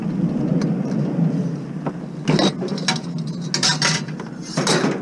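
Metal scrap being loaded into the back of a van, with several sharp clanks as the pieces knock against other metal in the second half.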